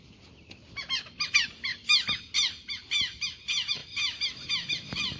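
Southern lapwings (quero-quero) giving a run of sharp, repeated alarm calls, short falling notes about two to three a second, starting about a second in. This is the angry calling of birds with a nest close by.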